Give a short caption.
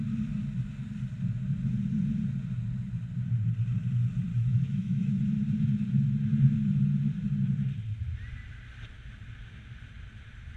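Skis running and scraping over groomed snow, with wind rushing over the camera's microphone.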